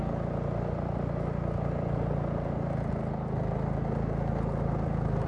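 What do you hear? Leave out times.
Motorcycle engine running steadily at low speed, heard from on board the bike.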